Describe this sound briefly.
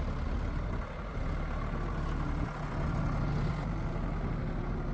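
Diesel engines of a JCB 3DX backhoe loader and farm tractors running steadily under work, the sound changing abruptly several times.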